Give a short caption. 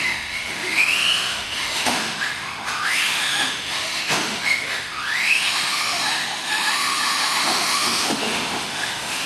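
Team Associated SC10 4x4 radio-controlled short course truck with a Novak 7.5-turn brushless motor, its motor whining in rising sweeps again and again as the throttle is worked. A steady hiss runs underneath.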